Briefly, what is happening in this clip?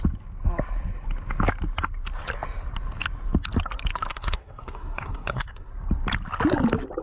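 Underwater sound heard through a camera's waterproof housing: gurgling, bubbling water over a low rumble.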